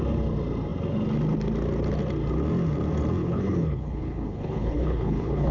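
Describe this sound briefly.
Suzuki GN125H's single-cylinder four-stroke engine running on the move, its pitch climbing and falling repeatedly as it accelerates and eases off.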